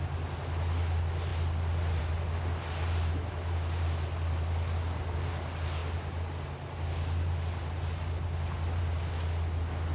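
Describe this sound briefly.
Motorboat engine running at low cruising speed with a steady low drone, water washing against the hull, and wind gusting over the microphone.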